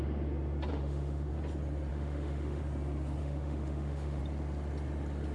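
Mini excavator's diesel engine running steadily as the bucket digs out dirt and debris, with a couple of faint clicks from the digging about half a second in and again shortly after.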